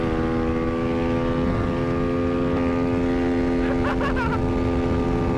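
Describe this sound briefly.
Small single-cylinder pit bike engine, a Kawasaki KLX110, running hard at high, steady revs while riding, with wind noise on the microphone.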